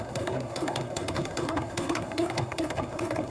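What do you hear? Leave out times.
Electric sewing machine doing free-motion embroidery stitching at a steady speed: the needle makes rapid even strokes over a steady motor hum.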